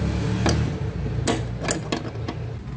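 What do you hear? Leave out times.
Steel wrench clicking and clanking against the metal line fitting of a clutch master cylinder as the fitting is loosened: a few sharp separate clicks.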